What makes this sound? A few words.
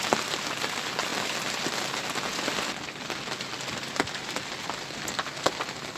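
rain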